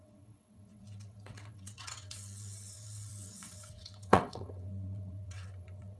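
Aerosol spray paint can hissing: a few short spurts, then one steady spray of about a second and a half. A sharp knock follows, the loudest sound, with a low steady hum underneath.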